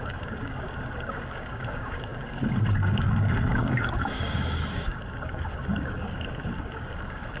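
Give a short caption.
Scuba diver breathing through a regulator underwater.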